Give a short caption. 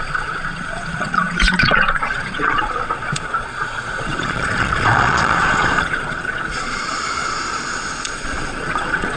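Scuba diver breathing through a regulator, heard underwater through a GoPro's housing: several bursts of exhaled bubbles gurgling past at irregular intervals over a steady muffled hiss.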